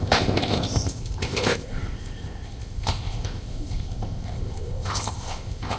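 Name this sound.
dishes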